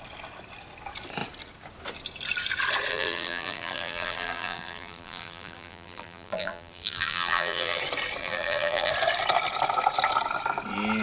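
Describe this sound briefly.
Hot rendered lard poured from a stainless steel pot through a plastic canning funnel into a glass jar, in three long pours, with the pitch rising as the jar fills. Before the pouring, a run of sharp clicks and knocks.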